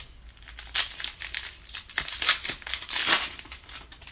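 A foil-and-plastic 2019 Bowman Platinum card pack wrapper crinkling and crackling as it is opened and pulled off the cards. The crackles come in a dense run, loudest near the middle and again a little after three seconds.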